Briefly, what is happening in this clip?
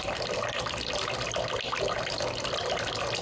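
Fiberglass shell-basin garden fountain: a thin stream of water pours from a small shell held by the fairy figure into the basin below, a steady splashing trickle.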